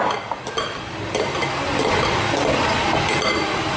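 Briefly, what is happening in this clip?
Hands kneading a soft maida (all-purpose flour) dough in a glass mixing bowl.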